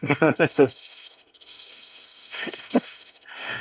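Compressed-air blow gun hissing steadily for about two and a half seconds, with a brief break, blowing dust and shavings off wood on the lathe.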